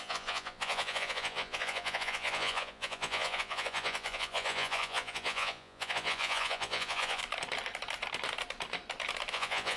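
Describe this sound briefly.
Two-handed typing on an IBM M122 BattleCruiser keyboard's buckling-spring switches with PBT dye-sub keycaps.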